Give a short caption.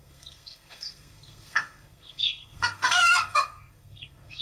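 Domestic hen calling loudly in repeated bursts, some as rapid pulsed series, over a low steady hum.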